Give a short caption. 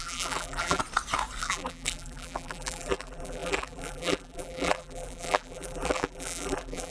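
Close-miked crunching and chewing of mouthfuls of crushed ice, a dense crackle of small breaking crystals, mixed with a metal spoon scraping and scooping through the ice in a metal bowl.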